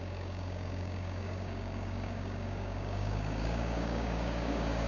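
Iveco diesel engine of a tracked digger derrick running steadily, its note changing and growing a little louder about three seconds in as the operator works the machine.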